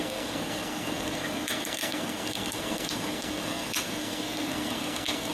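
Several light, sharp clicks and taps from lobster shell pieces and utensils being handled at the kitchen counter, over a steady low kitchen hum.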